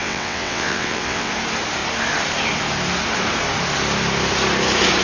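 Diesel locomotive running light as it approaches, its engine note growing louder towards the end, over a steady hiss of rain.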